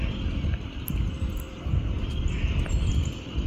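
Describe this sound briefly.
Outdoor ambience: an uneven low rumble of wind buffeting the microphone, with short bird calls scattered through it.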